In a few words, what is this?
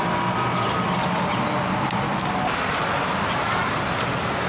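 ambient noise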